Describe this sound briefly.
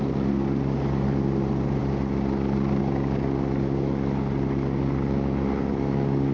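Helicopter running steadily, its turbine and rotors making a loud hum of several steady tones over a rushing noise.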